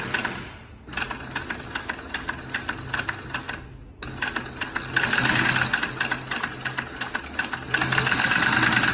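Consew 289RB-2 post-bed walking-foot industrial sewing machine stitching through eight layers of cotton muslin: a fast, even run of needle-and-feed clicks over a low hum. It stops briefly about a second in and again near four seconds, then runs on, louder in two stretches toward the middle and end.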